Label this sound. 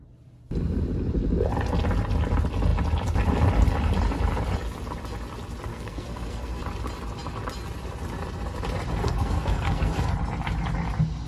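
simmering stew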